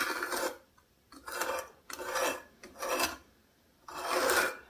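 Pencil scratching along the edge of a spirit level onto a bare wooden block, marking a line: about five faint strokes, each roughly half a second long, with short pauses between.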